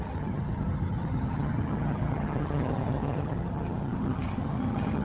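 Road traffic: a motor vehicle running close by over steady road noise, its low engine hum easing off about three and a half seconds in.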